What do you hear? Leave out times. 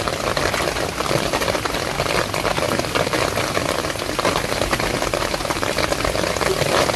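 Rain falling steadily into a shallow puddle on paving: a dense, even spray of many small drops splashing into the water.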